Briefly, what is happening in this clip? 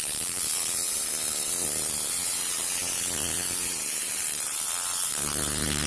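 Coil tattoo machine buzzing as it drives the needle into skin, the low buzz swelling and easing in stretches, over a steady high hiss.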